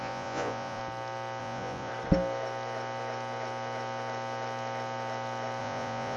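Magnavox VHS deck's tape mechanism running with a steady hum as its motor turns, with a few light clicks and one sharp mechanical click near the middle, after which the hum takes on an added tone.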